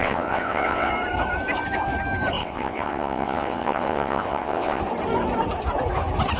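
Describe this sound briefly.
A large flock of roosters clucking and chattering without pause, with two long cock-a-doodle-doo crows rising over it.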